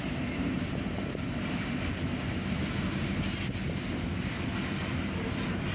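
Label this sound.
freight train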